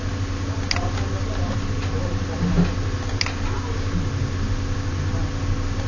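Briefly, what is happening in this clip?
Four single computer mouse clicks, the last two close together, over a steady low hum.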